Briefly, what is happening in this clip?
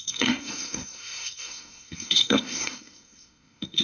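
Steel wheel studs clinking against an aluminium wheel adapter plate as they are set into its stud holes by hand.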